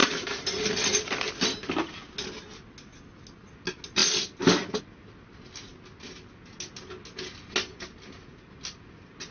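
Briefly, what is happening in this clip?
Small steel gearbox parts and coil springs clinking and being set down on a steel chequer-plate workbench.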